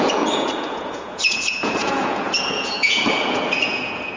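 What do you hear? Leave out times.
Tennis rally on an indoor hard court.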